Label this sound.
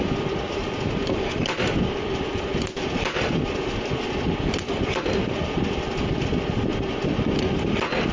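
slide hammer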